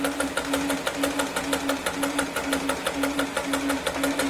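Olimatic 4000 electric sewing machine running steadily as it sews a zigzag test seam, its needle mechanism clicking about ten times a second over a pulsing motor hum.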